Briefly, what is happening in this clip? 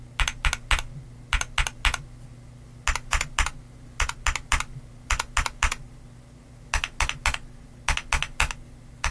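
Typing on a Luminkey80 aluminium tenkeyless mechanical keyboard with Gateron Sylva switches and double-shot PBT keycaps. It starts with fast continuous typing.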